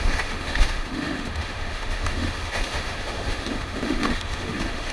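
Dirt bike engine heard from the rider's helmet, its note swelling and dropping in short throttle bursts while climbing slowly over rocky ground, with a low rumble of wind and rough terrain and a few sharp knocks from rocks and the bike.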